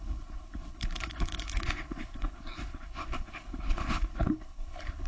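Heavy panting of a runner carrying the camera while running, with wind buffeting the microphone as a steady low rumble. One loud knock comes about four and a half seconds in.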